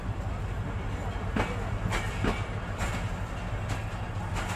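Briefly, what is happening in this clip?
Passenger train rolling past at a station, its wheels clicking sharply and irregularly over the rail joints. A steady low diesel hum runs underneath.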